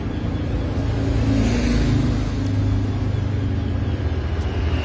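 Low, steady rumble of a motor vehicle's engine, growing a little louder over the first two seconds.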